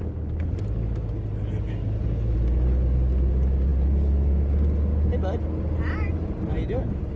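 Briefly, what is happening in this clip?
A vehicle's engine and tyre drone heard from inside the cabin while driving slowly over a rough dirt trail.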